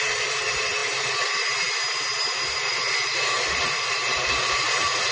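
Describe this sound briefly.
Angle grinder cutting into a steel yard tractor wheel rim along the weld, running steadily with a motor whine.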